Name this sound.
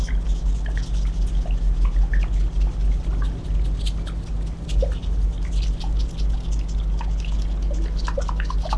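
facial globes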